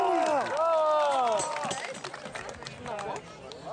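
A man's voice shouting long, drawn-out calls of "nie" in the first half, over outdoor crowd chatter. Sharp knocks run throughout, consistent with weapons striking shields in a sparring bout.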